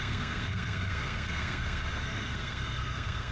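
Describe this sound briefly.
Motorcycle engine running steadily at low speed, a continuous low rumble picked up by a camera mounted on the bike.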